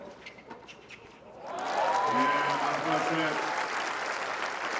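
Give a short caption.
A tennis rally on a hard court.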